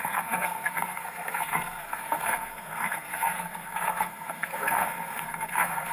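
Water rushing along and splashing against the hull of a 505 racing dinghy under sail, with wind buffeting the microphone. A steady rush is broken by irregular slaps and splashes.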